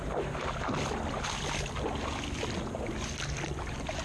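Footsteps wading through mud and shallow water: a scatter of small splashes and sucking steps over a steady low rumble.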